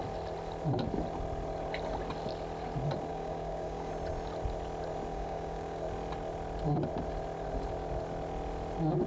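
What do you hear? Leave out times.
Fishing boat's inboard engine running steadily at idle.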